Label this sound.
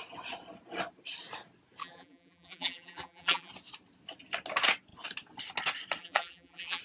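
paper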